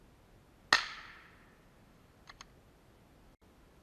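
A single shot from a .22 LR bolt-action rifle (Savage Mark II F), a sharp crack about a second in that dies away over roughly half a second, followed by a few faint clicks. It is a follow-up shot at a squirrel that was still alive.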